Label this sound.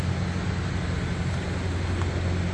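engine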